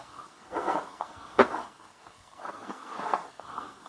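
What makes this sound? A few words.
footsteps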